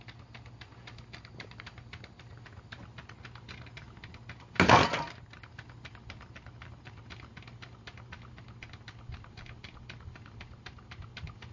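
Model Williamson Brothers vertical steam engine running quietly on live steam, with a rapid, regular light ticking from its moving parts. About four and a half seconds in, a brief, much louder rush of noise.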